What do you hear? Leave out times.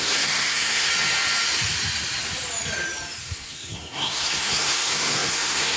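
Handheld power drill running in long trigger pulls against PVC wall panelling.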